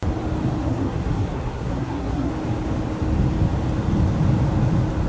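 Steady low outdoor rumble with no distinct event, with a faint steady hum in the first second or two and a brief dropout about a quarter second in.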